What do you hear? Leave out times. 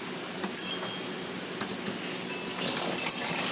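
Wind chimes tinkling now and then, sharp metallic strikes that ring on in high tones.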